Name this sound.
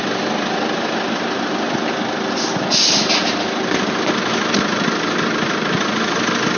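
diesel train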